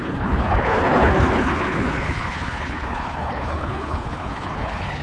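A car passing on wet asphalt: its tyre hiss swells to a peak about a second in, then fades slowly, over a steady low street rumble.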